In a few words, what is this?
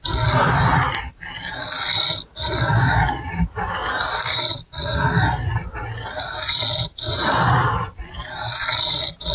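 knife sharpening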